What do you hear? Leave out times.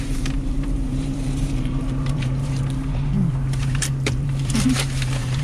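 Steady low hum inside a parked vehicle's cabin.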